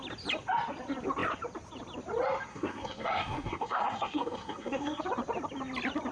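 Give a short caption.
A flock of free-range chickens clucking and calling without pause, many short calls overlapping, with roosters crowing among them.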